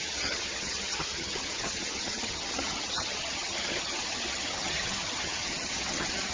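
Waterfall rushing in a steady hiss, with one sharp click about two and a half seconds in.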